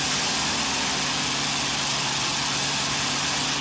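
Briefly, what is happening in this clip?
Continental IV-1430 inverted V-12 aircraft engine running on a test stand.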